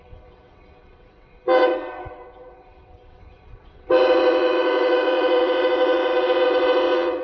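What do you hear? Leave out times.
Air horn of Escanaba & Lake Superior Railroad locomotive 502, an EMD SD40, sounding the grade-crossing signal as it approaches: two long blasts, a short one.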